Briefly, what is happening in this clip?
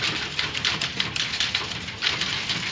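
Several typewriters being typed on at once: a dense, continuous clatter of keystrokes and typebar strikes.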